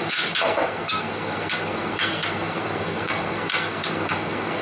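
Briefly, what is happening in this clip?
Metal spoon clinking and scraping against a square stainless-steel food ring while a chopped mixture is pressed into it on a plate: many short, irregular clinks.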